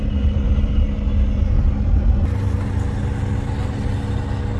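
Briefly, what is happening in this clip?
A car driving on a dirt road, heard from inside the cabin: a steady low engine and road rumble with a faint hum.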